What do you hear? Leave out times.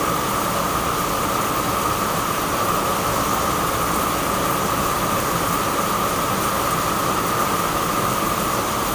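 Heavy rain pouring steadily onto leaves, potted plants and roof tiles: an even, unbroken hiss.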